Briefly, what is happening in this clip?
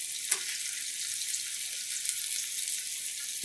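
Flour-dredged chicken thighs sizzling in hot olive oil in a nonstick frying pan: a steady hiss with scattered small crackles.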